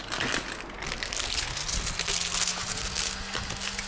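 Cardboard box and plastic wrapping crackling and crinkling as a boxed dry iron is unpacked by hand, with a low steady hum coming in about one and a half seconds in.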